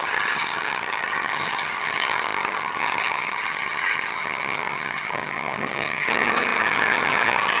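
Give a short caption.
Percival Provost's Alvis Leonides radial engine and propeller running through an aerobatic display.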